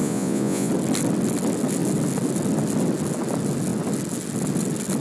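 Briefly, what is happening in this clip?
Wind buffeting the microphone while riding a Brompton folding bicycle.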